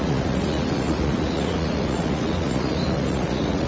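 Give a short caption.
Steady tropical forest ambience: a constant high-pitched insect drone over an even background hiss, with a few faint, scattered chirps.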